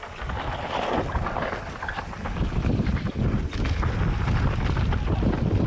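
Wind buffeting the microphone over the rattle and crunch of a mountain bike riding fast down a rough dirt trail, with many small knocks as it goes over bumps and roots.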